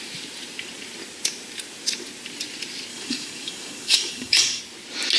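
Scissors snipping through the short strands of 550 paracord to finish an eye splice: a few faint clicks and handling, then two sharper snips a little past the middle.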